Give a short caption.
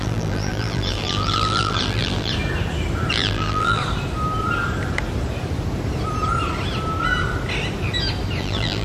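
Rose-ringed parakeet chick begging while its father feeds it at the nest hole.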